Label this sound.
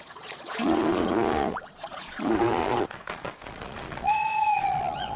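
bear, owl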